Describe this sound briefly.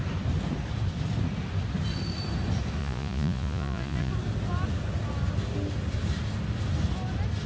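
Freight cars of a long mixed train (covered hoppers and tank cars) rolling past: a steady low rumble of steel wheels on rail.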